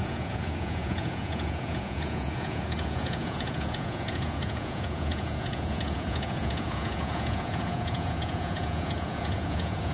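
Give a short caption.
Swaraj combine harvester's engine and threshing machinery running steadily under load as it cuts and threshes standing paddy.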